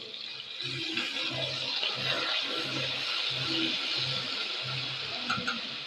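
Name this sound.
frying garlic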